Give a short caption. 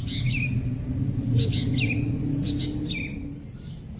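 Small birds chirping, with short calls scattered throughout.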